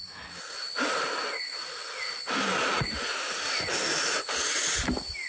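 A man breathing hard while walking fast: a few loud, hissing breaths, roughly a second or more apart.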